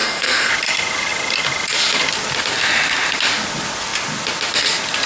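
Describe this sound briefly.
Scattered small clicks, taps and light rustling of hands handling a plastic H0 model railway coach and its LED circuit board with wires, a few clicks sharper than the rest.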